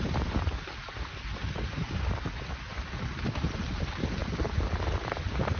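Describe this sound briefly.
Car tyres running through wet slush and snow: a steady hiss with a low rumble underneath.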